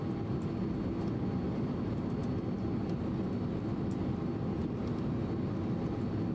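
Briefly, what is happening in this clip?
Steady cabin drone inside a Boeing 767-300 twinjet taxiing, its engines and ground roll giving a constant low rumble and hum with a faint high whine over it.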